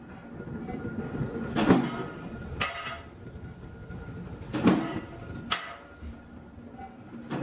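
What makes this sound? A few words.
press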